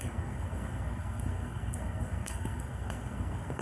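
Mouth biting and chewing a chunk of Turkistan clay coated in wet clay slurry: a few scattered sharp clicks and soft squishes over a steady low hum.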